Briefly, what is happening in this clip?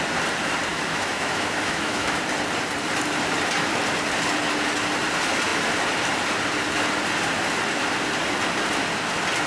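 Heavy rain falling steadily on wet pavement and puddles: a dense, even hiss with a few sharper drop taps scattered through it.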